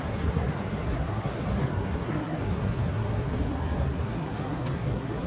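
Wind rumbling steadily on the microphone over the background noise of a busy outdoor street, with one short click about four and a half seconds in.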